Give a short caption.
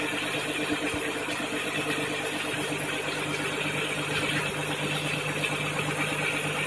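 Steady mechanical hum of an aquarium air pump driving the tanks' sponge filters, running without a break.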